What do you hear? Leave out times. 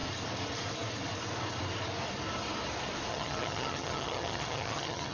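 408 cubic-inch small-block Chevrolet stroker V8 running on an engine dyno.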